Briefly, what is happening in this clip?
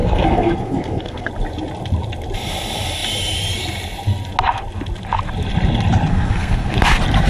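Underwater sound of a scuba dive heard through a camera housing.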